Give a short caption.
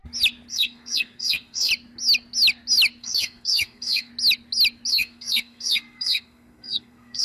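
A baby chicken chick peeping loudly and continuously.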